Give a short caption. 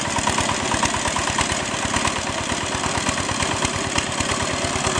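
Single-cylinder diesel engine of a two-wheel hand tractor running steadily under ploughing load in a flooded rice paddy, with a fast, even chugging.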